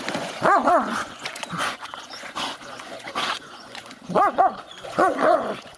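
Swimming dogs whining in short, pitched cries that rise and fall, in a cluster about half a second in and another around four and a half to five and a half seconds in, over splashing water as they tug at a stick held between them.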